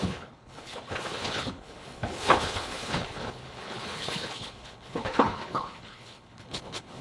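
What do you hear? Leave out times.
Camping gear being handled by hand: irregular rustles of fabric gear bags with knocks and thumps as items are lifted off metal shelving and set down.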